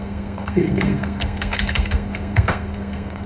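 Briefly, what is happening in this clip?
Computer keyboard and mouse clicking: irregular, scattered key and button clicks over a steady low hum.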